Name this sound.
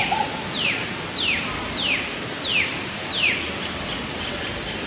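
bird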